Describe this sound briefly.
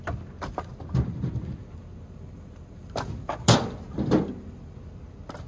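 Split firewood knocking and clattering as pieces are handled and stacked onto a woodpile: irregular wooden thunks.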